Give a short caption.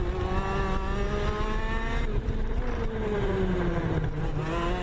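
KZ shifter kart's 125cc two-stroke engine at race pace.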